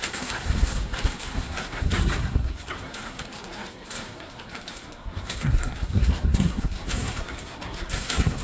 Sandown, Isle of Wight, UK - bus shelter in high wind
Number 8 bus shelter, sound of perspex windows rattling against metal frames in high winds. Crashing of the tide audible as well as the wind. Zoom H2n, handheld, recorded whilst standing inside the shelter